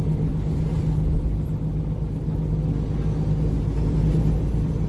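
Diesel engine of a MAN Lion's City G (A23) articulated bus idling with a steady, even hum.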